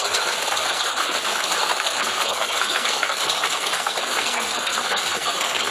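A large seated audience applauding, a dense, steady clapping.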